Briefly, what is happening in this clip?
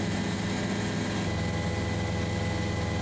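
Steady drone of a helicopter's engine and rotor heard from on board, with a constant hum.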